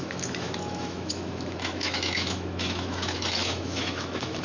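Yen coins clinking as they are handled in a palm: a scatter of small metallic clicks, busiest about two seconds in and again around three and a half seconds, over a steady low hum.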